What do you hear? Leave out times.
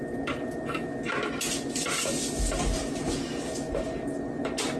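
Silicone spatula scraping a wet batter mixture out of a plastic food processor bowl, with irregular clicks and knocks as the spatula and the processor blade hit the bowl, over a low steady hum.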